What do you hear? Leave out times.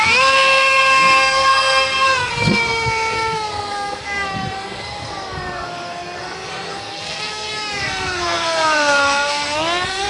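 Ultra micro RC jet's small electric motor whining in flight.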